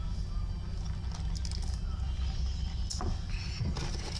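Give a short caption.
Handling noises close to the microphone as a drink cup and food packaging are moved.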